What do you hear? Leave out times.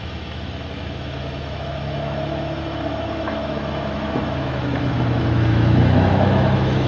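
Eurocopter EC145 helicopter idling on the ground with its turbines running.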